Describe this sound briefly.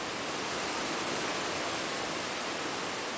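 Pacific surf surging into a narrow rock gorge, a continuous rush of churning water.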